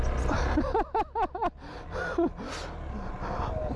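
A person's voice making a quick run of about five short rising-and-falling sounds about a second in, then a few more brief vocal sounds, a falling one near the end the loudest. Under it, the low steady running of a Hero XPulse single-cylinder motorcycle engine.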